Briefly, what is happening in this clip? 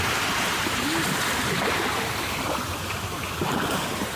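Gentle surf washing in over a sandy beach, a steady hiss of small waves.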